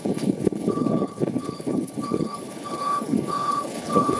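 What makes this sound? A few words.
backup alarm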